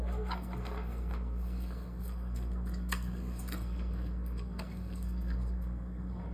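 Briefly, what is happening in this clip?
Dog crunching dry kibble.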